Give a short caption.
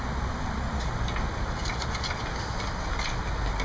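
A Siamese cat's claws scratching and clicking on a wooden lattice gate as it climbs.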